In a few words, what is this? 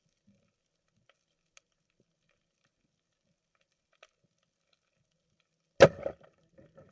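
water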